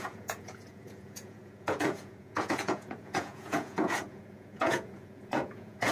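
Metal spoon scraping and knocking against an aluminium foil tray as cubes of set jelly are worked out of it into a bowl of custard: about a dozen short, irregular scrapes and taps, most of them in the second half.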